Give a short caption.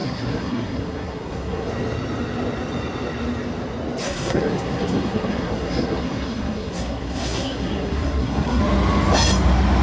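Amtrak passenger train passing close by: the stainless-steel Amfleet coaches roll past with the wheels clicking and briefly squealing on the rails.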